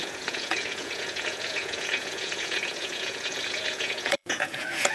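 Pieces of fish frying in a pot of hot oil, a steady sizzle that breaks off about four seconds in at a single sharp click.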